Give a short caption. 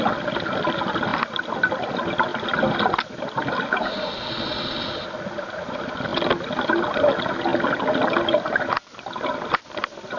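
Scuba breathing through a regulator, heard underwater.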